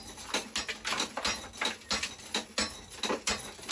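A homemade treadle hammer, its head driven by a foot pedal and pulled back by a bungee cord, strikes a brick on its post again and again, about four sharp blows a second, crushing the brick to crumbs.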